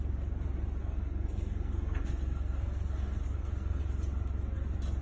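A boat's engine running steadily with a deep, even rumble, with a few faint knocks over it.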